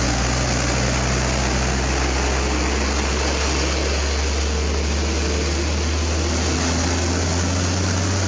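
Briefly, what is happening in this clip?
Heavy diesel truck (an Isuzu Giga self-loader hauling a dump truck) driving past close by: a steady, deep engine drone over tyre and road noise.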